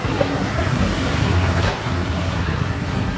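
Steady low rumble of road traffic with a faint hum, and a single sharp click about one and a half seconds in.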